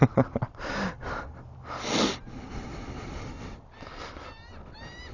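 A person breathing and sniffing hard through the nose, with the loudest sniff about two seconds in, while he has a head cold. Near the end several seagulls call faintly, one after another.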